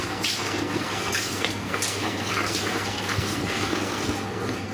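A cow being milked by hand: squirts of milk hiss into a metal bucket partly full of milk, about two squirts a second.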